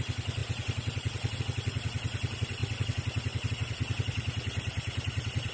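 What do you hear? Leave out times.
Yamaha Virago's air-cooled V-twin engine running steadily on a single carburettor fed through a 3D-printed adapter manifold. It runs well.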